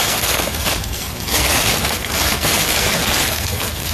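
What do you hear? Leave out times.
Plastic packaging crinkling and rustling in irregular bursts as a plastic-wrapped door seal strip is handled and a plastic courier bag is pulled open.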